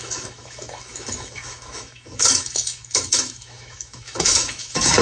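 Stainless steel colander rattling and clanking against the steel bowl beneath it as a dog noses and paws at it, in two short bouts of clattering. The pawing comes from the dog's frustration at not yet understanding the game.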